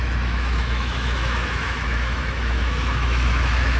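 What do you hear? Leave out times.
City street traffic: vehicles passing, their noise swelling and fading several times over a steady low rumble.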